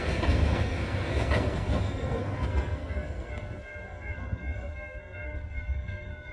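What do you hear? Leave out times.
Coal hopper wagons rolling past, with wheel clicks over the rail joints, fading as the train pulls away.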